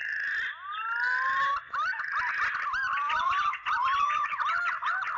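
Green pigeons (punai) giving their mating calls: a fast, continuous run of whistled notes that rise and fall, with a few long rising whistles about half a second in.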